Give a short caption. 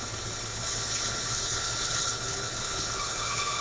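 Deep fryer sizzling: a steady hiss.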